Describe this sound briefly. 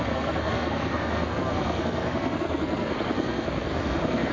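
Coast guard rescue helicopter hovering during a sea rescue.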